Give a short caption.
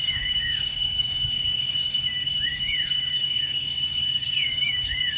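Insect chorus.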